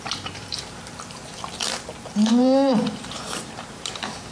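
Close-up mouth sounds of people eating crispy fried pork with sauce: scattered crunches and wet clicks of chewing. About two and a half seconds in there is one loud hummed 'mmm' of enjoyment, rising then falling in pitch.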